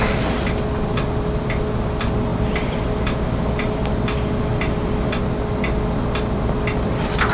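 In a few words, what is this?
ticking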